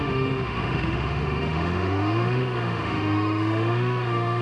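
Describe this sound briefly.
Snowmobile engine idling steadily.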